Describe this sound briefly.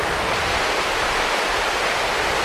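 River water running steadily, with wind buffeting the microphone in uneven low gusts.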